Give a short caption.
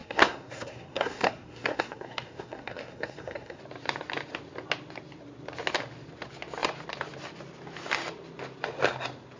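Sheet of printed paper rustling and crinkling as hands fold and crease it into a gift bag, in irregular crackles of varying loudness.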